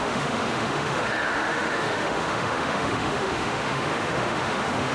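Steady outdoor background rush with no train in earshot, broken by a few faint high chirps.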